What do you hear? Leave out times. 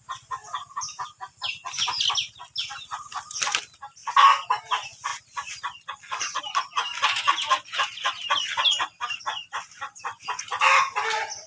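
Chickens clucking, a rapid run of many short calls.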